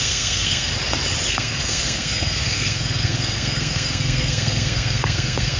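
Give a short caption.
Forest ambience in rain: a steady low rumble, a constant thin high tone, and scattered sharp ticks of falling drops.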